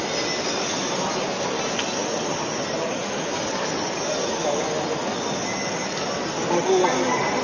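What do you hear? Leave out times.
Steady high-pitched drone of a forest insect chorus, unbroken throughout.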